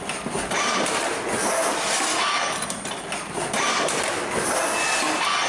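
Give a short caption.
Automatic edge lining machine for lever arch files running on glossy paper: a loud, dense mechanical clatter with a quick run of knocks and short high-pitched tones.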